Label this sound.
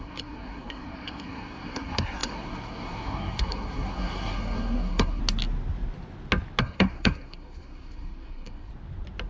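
hammer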